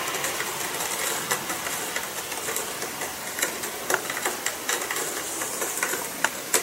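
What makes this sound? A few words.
cat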